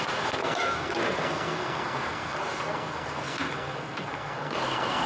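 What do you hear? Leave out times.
Street traffic passing, the noise swelling and fading a couple of times, with a few sharp knocks and metal clanks as a pot, a metal table and an umbrella are moved about.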